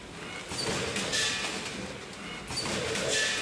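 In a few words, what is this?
packing machine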